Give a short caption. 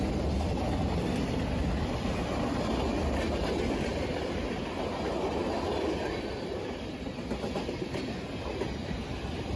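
Freight train of covered hoppers, boxcars and tank cars rolling past: a steady rumble with wheels clacking over the rail joints.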